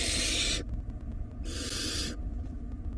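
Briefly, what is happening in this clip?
Barn owl nestlings giving two raspy hissing calls.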